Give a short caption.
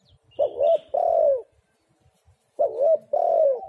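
Spotted dove cooing.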